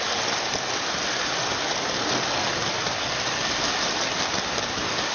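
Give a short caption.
American Flyer S-gauge electric toy trains running on metal track, led by the No. 350 Royal Blue locomotive.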